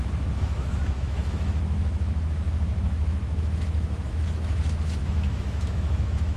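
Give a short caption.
Boat under way: a steady low engine drone mixed with wind buffeting the microphone and the wash of water past the hull.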